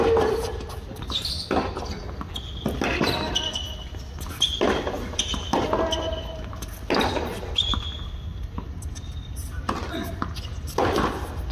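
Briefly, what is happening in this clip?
Tennis rally on a hard court.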